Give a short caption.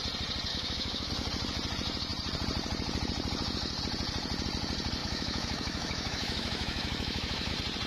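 Homemade engine-driven circular sawmill running, its large blade ripping lengthwise through a big acacia log.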